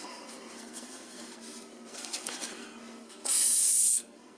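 A sharp hiss of breath lasting under a second, about three seconds in: air blown by mouth through a rinsed fountain pen section to clear the water out of it. Before it come light clicks of the pen parts being handled, over a steady low hum.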